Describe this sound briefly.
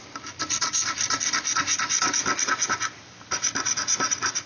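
A coin scraping the silver coating off a paper scratch-off lottery ticket: faint, rapid back-and-forth scratching in several runs, each broken by a brief pause.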